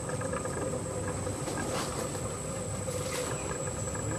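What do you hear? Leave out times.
Outdoor ambience dominated by a steady, high-pitched insect drone, with a lower steady hum beneath it and a few sharp clicks scattered through.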